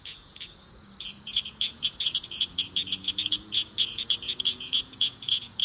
Evening frogs at Brushy Creek, Austin TX
frogs active in early spring near the creek
25 March 2010, 06:48